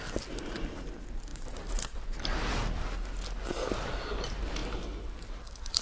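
Close-miked shell-on cooked shrimp, still frosty from the freezer, peeled by hand with a crackling, tearing sound, then bitten and chewed with small crunches. The small crackles and clicks come irregularly throughout.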